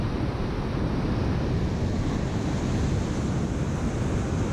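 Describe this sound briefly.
Ocean surf washing on a beach, with wind buffeting the microphone.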